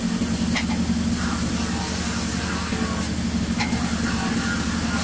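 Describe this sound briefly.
Bench-mounted circular saw running with a steady motor hum as wooden boards are fed into the blade.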